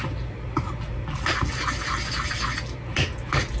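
A spoon scraping and stirring a gooey mixture in a small container, with a few sharp clicks where it strikes the container: one about one and a half seconds in, and two close together near the end.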